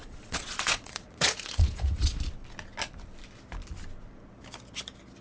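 Trading cards and pack wrapper being handled: crinkling and rustling with a few sharp clicks, and a soft thump about two seconds in.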